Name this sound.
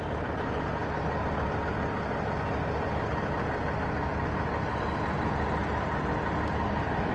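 truck engine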